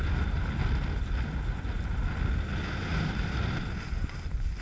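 Wind buffeting the microphone: a steady, churning low rumble.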